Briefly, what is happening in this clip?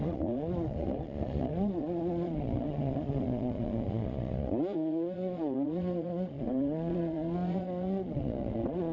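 A 1992 Honda CR125's single-cylinder two-stroke engine, heard from on the bike, revving up and falling back again and again as the rider accelerates, shifts and backs off around the track.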